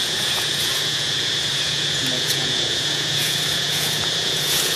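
Steady, high-pitched insect chorus trilling without a break, with a faint low hum beneath it.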